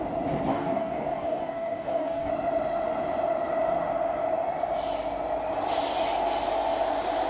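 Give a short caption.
Kawasaki–CRRC Sifang C151B metro train running between stations, heard from inside the passenger car.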